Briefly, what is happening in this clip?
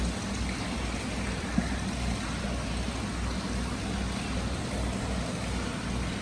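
Hot spring water flowing steadily out of a stone basin and splashing into a tiled bath.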